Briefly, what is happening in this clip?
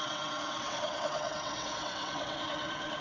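Vertical milling machine's face mill cutting a long steel bar under flood coolant: a steady machining hum with a high whine over it, and a few louder moments.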